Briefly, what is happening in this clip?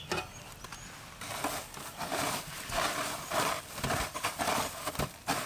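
Hands tossing and pressing chicken pieces in a metal tray of dry white crumbs.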